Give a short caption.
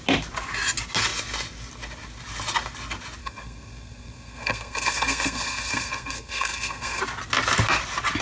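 A paper box being handled and its bottom flaps folded and pressed shut: soft paper rustling and creasing.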